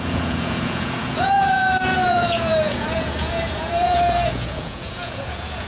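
Passenger train running, a steady low rumble heard through an open carriage window. About a second in, a loud long high-pitched call slides slowly down in pitch, followed by a shorter wavering one.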